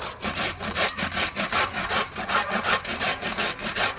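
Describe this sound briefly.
Fresh carrots being grated on a stainless-steel box grater.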